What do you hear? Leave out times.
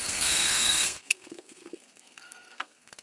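Small electric drill with a 1/16-inch bit drilling pilot holes into a subwoofer cabinet's front baffle: three short runs.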